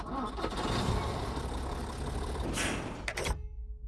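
A motor vehicle engine starting and running, with a brief surge near the end and a couple of sharp clicks before it cuts off suddenly.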